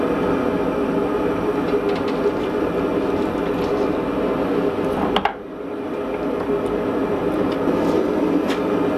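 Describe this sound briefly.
Hydraulic forging press running with a steady hum while its die presses into a red-hot steel hammer head, with a few sharp clicks.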